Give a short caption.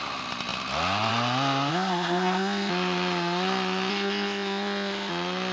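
Stihl chainsaw cutting through a pine log, fitted with a cheap generic chain that the owner found cut poorly and made him work hard.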